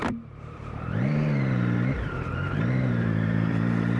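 Motorcycle engine accelerating, its pitch rising, falling back at a gear change about two seconds in, then rising again. A sharp knock just at the start.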